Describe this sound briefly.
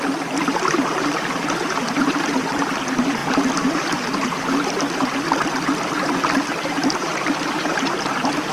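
Shallow rocky stream babbling steadily over small cascades and stones.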